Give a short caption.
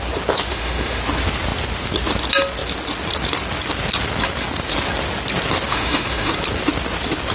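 Close-up eating sounds: chewing and slurping noodles and spicy soup broth, with scattered clicks of a metal spoon and fork against a ceramic bowl.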